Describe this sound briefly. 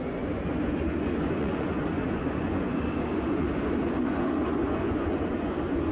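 Jet blast from an Airbus A321-211's twin CFM56 turbofans heard from directly behind the aircraft as it rolls away down the runway on takeoff.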